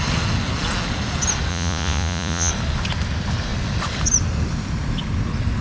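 A small bird gives a short, high chirp about every second and a half, five times, over a steady low rumble.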